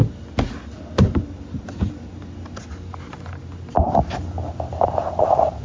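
A few sharp knocks and taps, then a louder knock about four seconds in followed by muffled bumping and rustling.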